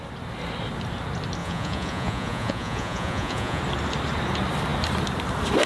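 A steady outdoor background hiss, then near the end a single sharp click of a nine iron striking a golf ball.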